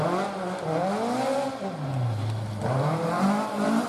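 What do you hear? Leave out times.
Rally car engine at stage speed, its pitch rising and falling over and over as it accelerates hard and lifts.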